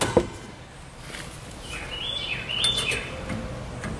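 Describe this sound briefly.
Sharp metallic clicks and knocks as an access fitting is worked into a copper refrigerant line.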